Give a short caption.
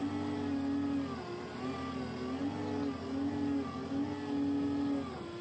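Diesel engine of a tracked skid steer (compact track loader) running hard, its pitch dipping and recovering several times as it is loaded.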